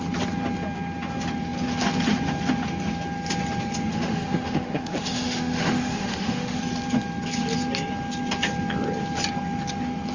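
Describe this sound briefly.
Steady hum of an airliner cabin with a thin steady whine over it, and short metallic clicks and rustling as a cylindrical metal amenity-kit tin is opened and the wrapped items inside are handled.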